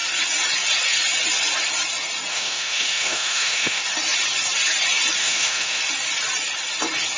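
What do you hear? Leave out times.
Onion, garlic and spice masala sizzling in hot oil in a steel kadhai as a spatula stirs it, with a few sharp clicks of the spatula against the pan. The masala is nearly done, close to the point where the oil separates.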